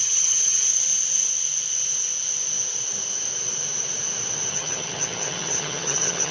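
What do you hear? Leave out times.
E5 series Shinkansen train running into the station and slowing to a stop: a steady high-pitched whine over the rush of the train, with the rumble of wheels on rails growing as the cars pass.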